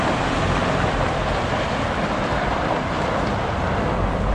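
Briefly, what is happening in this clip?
Diesel engine of a milk tanker semi-truck running as the truck pulls away, slowly growing fainter.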